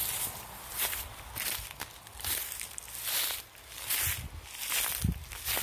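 Footsteps walking over grass and dry leaf litter, a series of short rustling steps at an even walking pace.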